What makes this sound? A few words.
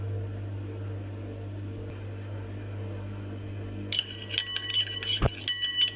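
spoon and cup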